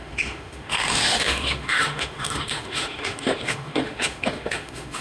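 Crisp deep-fried breadcrumb crust of a Korean cheese corn dog crunching and crackling in a quick, irregular run of crunches, starting about half a second in.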